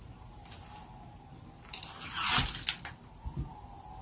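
Mesh lei netting rustling and crinkling as hands handle it, in one burst of about a second near the middle, with a few faint clicks around it.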